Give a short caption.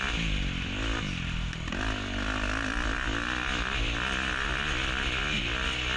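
KTM motocross bike engine heard on board, revving up and down again and again as the rider accelerates, shifts and rolls off through the corners, with scattered knocks from the bike over the rough track.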